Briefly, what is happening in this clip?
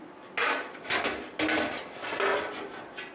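Thin aluminum sheet-metal false spar being slid and pressed into place against wing ribs by hand.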